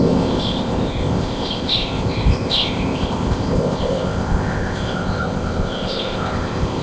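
Forest ambience: scattered short bird chirps over a steady background hiss, with one thin drawn-out whistle in the middle.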